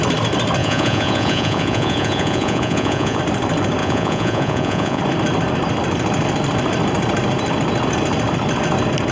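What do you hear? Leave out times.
Chain-towing tug (toueur) hauling itself along the chain laid on the canal bed, its winding machinery and chain giving a steady mechanical clatter.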